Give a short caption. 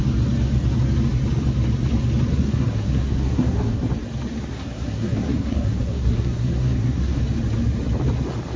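Pickup truck engine idling steadily with a deep, even hum.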